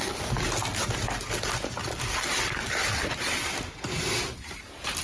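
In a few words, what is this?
wrapping paper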